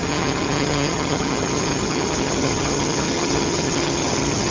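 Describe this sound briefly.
Race boat's 1600-plus horsepower twin-turbo V8 running hard and steady at speed, heard from right beside the open engine.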